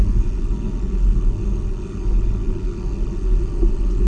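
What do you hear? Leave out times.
Motorcycle running at low riding speed, its engine sound half buried under heavy wind rumble on the camera's microphone.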